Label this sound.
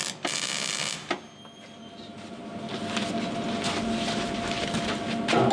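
MIG welder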